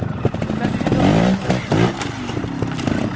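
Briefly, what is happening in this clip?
Trials motorcycle engine being blipped and revved in short bursts as the bike climbs a rock step.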